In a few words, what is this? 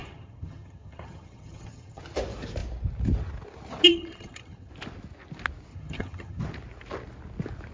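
footsteps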